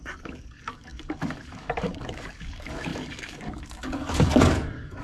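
Water splashing and sloshing against a small plastic boat as a speared fish is hauled in over its side, with irregular knocks on the hull. The loudest burst of splashing comes about four and a half seconds in.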